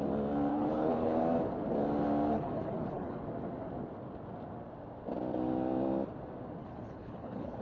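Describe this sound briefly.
Dirt bike engine heard from on the bike, revving up in repeated bursts of throttle, each rising in pitch, with lower rougher running between the bursts as the rider rolls off.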